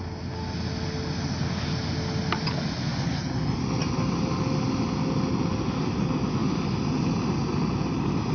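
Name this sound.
camping stove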